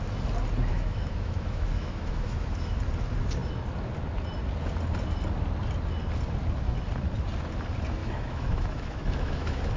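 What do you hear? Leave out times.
Steady road noise of a bicycle ride through wet city streets in the rain, with wind rumbling on the microphone.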